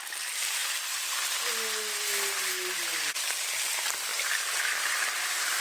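Whole tilapia frying in hot cooking oil in a pan, a loud, steady sizzle that starts as the fish are slid into the oil. About one and a half seconds in, a short voice-like hum falls in pitch over a second or so.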